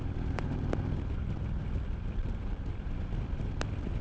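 Harley-Davidson Road King Special's V-twin engine running steadily at highway speed, mixed with heavy wind noise on the microphone. A few brief clicks come through.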